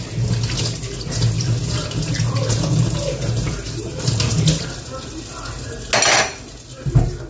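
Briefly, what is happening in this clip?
Kitchen mixer tap running into a stainless steel sink while a utensil and hands are rinsed under it, with light clinks of cutlery.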